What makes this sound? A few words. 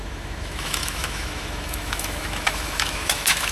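plastic toy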